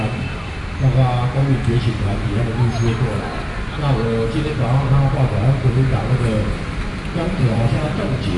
Chiang Kai-Shek Memorial Hall - Protest
Off factory workers to protest on behalf of the connection description published, Traffic Noise, Sony PCM D50 + Soundman OKM II